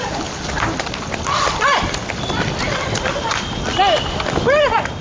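Women shouting in short, high calls while running, with quick footsteps on pavement.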